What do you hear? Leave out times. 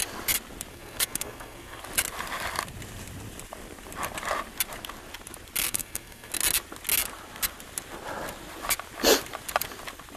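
Bicycle rattling and clicking over a rough dirt and gravel road, heard from the handlebars: many irregular knocks and jangles as it jolts over bumps, over a low rumble of the tyres on the surface.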